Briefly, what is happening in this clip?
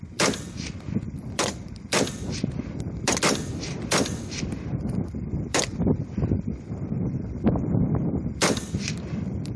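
LWRC M6, a piston-driven AR-15-style semi-automatic rifle, fired as single shots.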